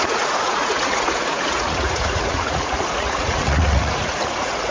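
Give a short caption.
Shallow rocky stream rushing over stones, with splashing and low thuds as hands work a fish in the water.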